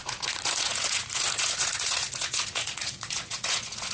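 Gift wrapping and packaging crinkling and rustling in someone's hands in an irregular run of crackles: a hard-to-open package being worked at without success.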